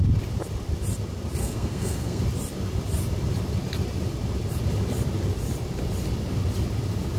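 Mechanical pencil scratching on sketchbook paper in short strokes as lines are drawn. A low thump right at the start is the loudest sound, over a steady low rumble.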